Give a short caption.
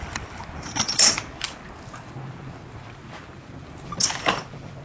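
A few light clicks and taps as a tape measure, pencil and steel ruler are handled on a bark-edged wooden slab.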